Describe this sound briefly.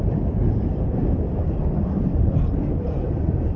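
A long train of empty tank wagons rolling past close by: a steady rumble of steel wheels on the rails.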